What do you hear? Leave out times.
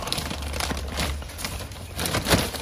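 Plastic bag of wood pellets rustling and crinkling as it is handled, with a few light clicks.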